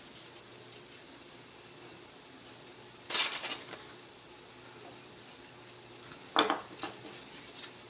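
A glue bottle and small tools handled on a hard workbench: a sharp clatter about three seconds in and another knock about six seconds in, followed by light rustling as things are moved and set down.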